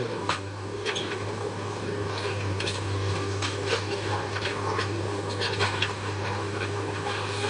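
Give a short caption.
Borewell drilling rig's engine running steadily.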